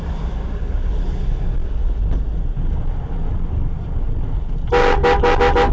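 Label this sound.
vehicle horn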